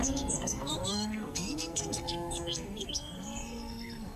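A herd of cattle mooing, many short calls overlapping one another, with birds chirping faintly above them.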